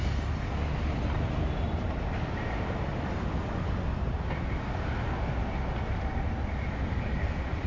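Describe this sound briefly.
Busy city street traffic.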